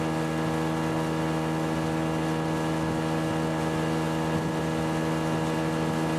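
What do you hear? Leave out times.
Outboard motor of a small boat running at a steady cruising speed: a constant hum that holds one pitch.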